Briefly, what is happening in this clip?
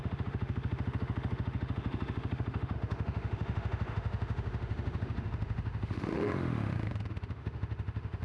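Rusi Classic 250 motorcycle's four-stroke engine idling on a newly fitted 26 mm flat-slide carburetor, with the idle set a little high.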